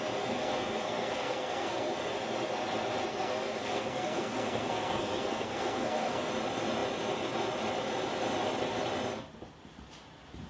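Plumber's torch burning with a steady hiss as its flame is held on wood chips to ignite them; the torch cuts off suddenly about nine seconds in, leaving a much quieter background.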